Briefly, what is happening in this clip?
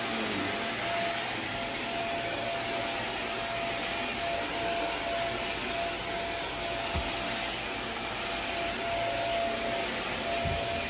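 Carpet steam-cleaning (hot-water extraction) machine running steadily: an even vacuum noise with one constant tone through it. A few short knocks sound over it.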